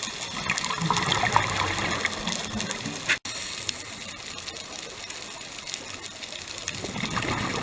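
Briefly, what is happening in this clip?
Scuba diver breathing through a regulator underwater.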